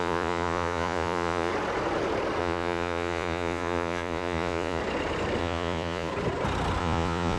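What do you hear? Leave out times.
Diesel farm tractor engines running steadily and loud while hitched to a stuck, sugarcane-loaded trolley to pull it out of the mud.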